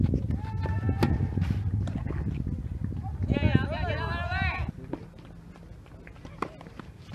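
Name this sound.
tennis players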